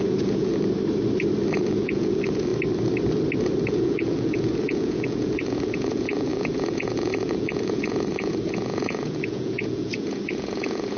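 Car turn-signal indicator ticking, about three clicks half a second in alternating louder and softer pairs, starting about one and a half seconds in, over a steady low rumble of road and engine noise inside the moving car.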